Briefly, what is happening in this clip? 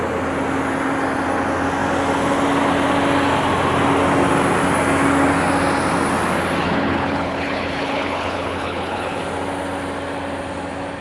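Heavy diesel truck engine pulling steadily under load on a climb, at an even pitch.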